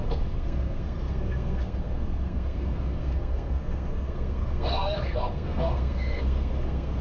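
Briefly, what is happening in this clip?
Cab running noise of a Volvo B9R coach on the highway: a steady low engine and road rumble. Voices speak at intervals over it.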